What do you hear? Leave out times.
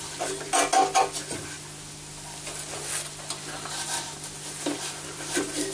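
Hand work in a Trabant 601 engine bay around the air filter housing: irregular metal clinks, knocks and scraping of a hand tool against metal parts.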